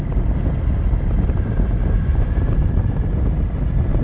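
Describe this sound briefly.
Wind buffeting the microphone of a motorcycle's handlebar-mounted camera while riding at road speed, with the bike's engine running underneath. The noise is loud and steady.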